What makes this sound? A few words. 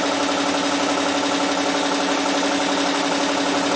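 embroidery machine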